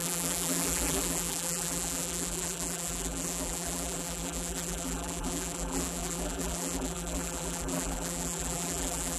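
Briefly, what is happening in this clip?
River water rushing over rocks and surging past a bridge pier below a weir.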